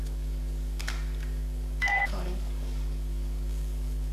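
Steady low electrical hum. A faint click comes about a second in, and a brief beep-like tone of two pitches comes about two seconds in.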